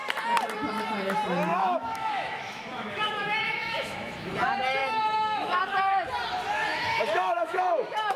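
Spectators and corner coaches shouting and cheering over one another in a large hall, with a few sharp smacks scattered through.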